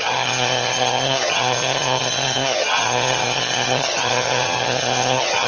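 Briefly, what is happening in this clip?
A large two-stroke chainsaw, a Stihl 070-type saw (MS 720), running at full throttle while ripping a log lengthwise into a plank.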